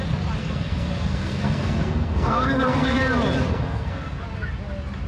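Open-air football pitch ambience with a steady low rumble. A man's raised voice calls out loudly about two seconds in, for just over a second.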